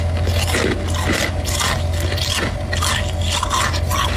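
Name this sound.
spoon scraping ice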